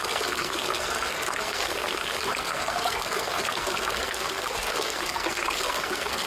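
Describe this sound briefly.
A small creek cascading over rocks, its water splashing steadily and evenly.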